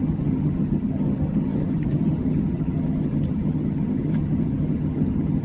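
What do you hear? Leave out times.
Steady cabin noise inside a jet airliner on descent: engines and air rushing past the fuselage, a constant low rumble with no change in level.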